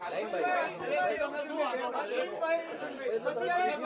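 Indistinct chatter: several people talking over one another, with no clear single speaker.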